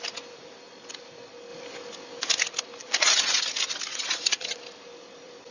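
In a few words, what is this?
plastic wrapper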